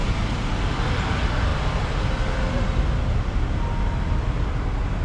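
Studio Tour tram rolling along, heard from on board: a steady low rumble of the vehicle and its road noise.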